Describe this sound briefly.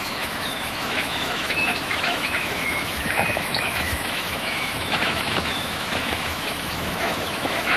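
Wolf cubs giving short, high whimpers and squeaks now and then, begging food from the adults, over a steady hiss.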